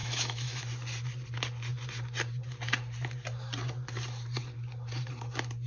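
Paper banknotes and the clear plastic sleeves of a ring-binder cash budget rustling and crinkling as they are handled and flipped, with scattered light clicks and a sharper click near the end, over a steady low hum.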